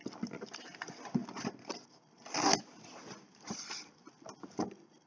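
Cardboard shipping box being handled and opened by hand: irregular scraping, rustling and light knocks, with two louder scrapes about two and a half and nearly four seconds in.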